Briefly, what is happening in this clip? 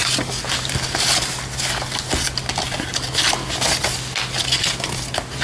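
Paper banknotes handled and counted by hand: a run of crisp rustles and flicks as bills are shuffled and moved.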